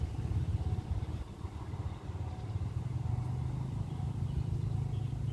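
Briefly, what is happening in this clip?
A low, steady engine drone with wind buffeting the microphone.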